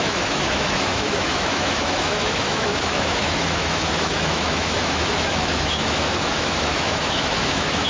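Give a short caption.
Heavy rain pouring down in a steady, unbroken hiss, splashing onto standing water and pavement.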